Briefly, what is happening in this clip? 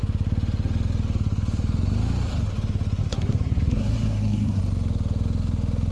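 BMW GS motorcycle's boxer twin engine idling with an even pulse.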